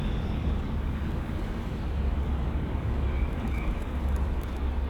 Wasser, drei Brücke drüber, Knarzen, Güterzug, Urban